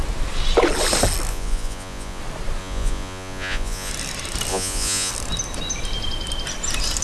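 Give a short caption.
Wind rumbling on the microphone, strongest early on, with scattered short splashes and bumps as a hooked fish is played at the boat's side and brought to the landing net.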